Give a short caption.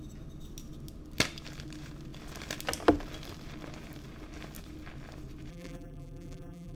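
Hands crushing and crumbling blocks of gym chalk and blue cornstarch reforms: soft crunching and squishing of powder.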